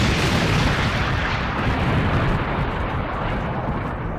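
Loud, sustained rumble of an explosion, slowly dying away.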